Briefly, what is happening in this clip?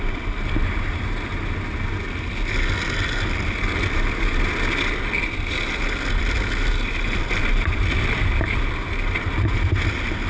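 Freebord wheels rolling downhill on asphalt, a steady rushing rumble with wind on the microphone.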